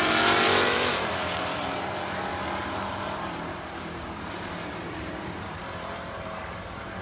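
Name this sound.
race car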